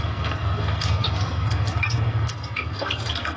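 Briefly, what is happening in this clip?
Hot oil crackling and popping in a frying pan after a fried egg is lifted out, over a steady low hum.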